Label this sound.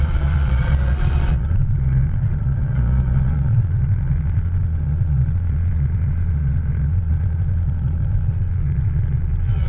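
vehicle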